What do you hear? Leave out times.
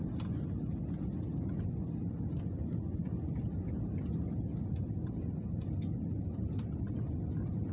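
Steady drone of jet engines and rushing air heard inside an airliner cabin on approach, with flaps extended.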